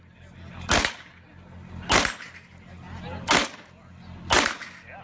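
Kalashnikov-pattern rifle fired in slow single shots: four sharp cracks roughly a second apart, each with a short echo.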